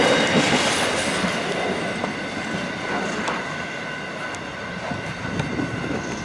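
Container freight train's wagons rolling by, wheels squealing with several steady high tones over the rumble and a few sharp clicks over the rail joints, gradually fading as the train moves away.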